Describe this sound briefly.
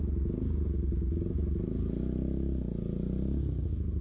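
Bajaj Pulsar NS200's single-cylinder engine through a loud aftermarket SC-Project exhaust on a moving bike.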